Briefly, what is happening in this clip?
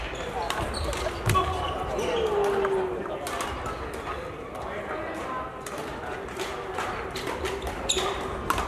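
Sports-hall hubbub of badminton played on several courts.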